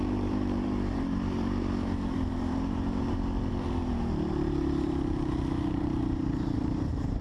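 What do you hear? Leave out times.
Engine of an off-road machine in the sand dunes, run hard and revving up and down over and over as it climbs and crests the dunes. Heavy rumble and wind noise on the rider's camera sit under the engine the whole time.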